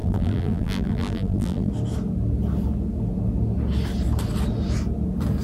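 Soft, brief rustles of paper pages being handled and a pen scratching on paper, over a steady low hum. The strokes cluster about three and a half to four and a half seconds in.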